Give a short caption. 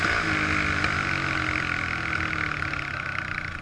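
Yamaha dirt bike engine running under changing throttle as the bike is ridden, its pitch rising and falling again and again through revs and gear changes.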